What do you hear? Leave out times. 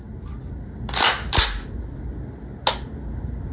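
Smith & Wesson MP-15 Sport II AR-15-style rifle, fitted with a JP Enterprises silent captured buffer spring, Radian Raptor SD charging handle and low-mass bolt carrier, having its action worked by hand.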